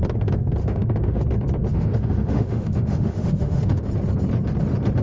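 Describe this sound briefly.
Duo Discus glider's cockpit during the launch: a loud, steady rumble with rapid knocks and rattles as the glider is pulled along the ground and accelerates, the rattling thinning out as it goes.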